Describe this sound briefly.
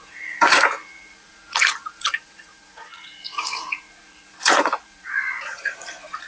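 Washed raw chicken pieces being handled and set down wet on a metal plate: water dripping and splashing.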